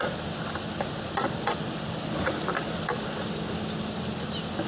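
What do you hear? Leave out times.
Light clicks and taps of a metal utensil against a plate as a toasted sandwich is cut and moved about: about a dozen short, scattered knocks over a quiet steady background.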